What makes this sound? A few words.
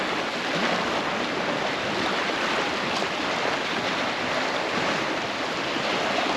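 waves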